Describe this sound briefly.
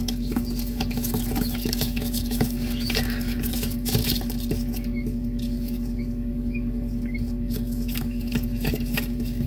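Newly hatched quail chicks scurrying and pecking on a sheet of paper: a constant scatter of light ticks and scratches, with a few faint high peeps.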